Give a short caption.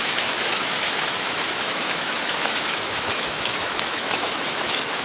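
Steady rushing noise of a dog cart moving along a wet, leaf-strewn dirt trail behind a sled-dog team, with a few faint ticks.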